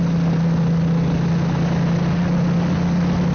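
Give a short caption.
Snowmobile engine running under way up a snow track, a loud steady drone.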